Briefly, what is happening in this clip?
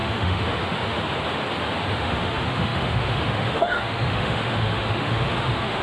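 Steady, heavy night rain pouring down on a garden and yard, a dense even hiss.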